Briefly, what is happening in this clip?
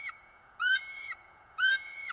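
Bald eagle calling.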